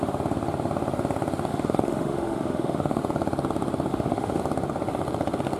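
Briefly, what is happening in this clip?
Engines of wooden outrigger fishing boats running steadily as the boats push through the surf, over the rushing wash of large breaking waves.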